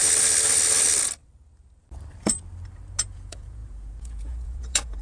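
A power tool runs loudly and steadily on the coolant-pipe bolt, then stops abruptly about a second in. After a short pause come scattered light metallic clicks and clinks as the bolt is worked out.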